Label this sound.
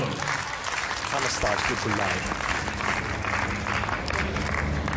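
tennis ball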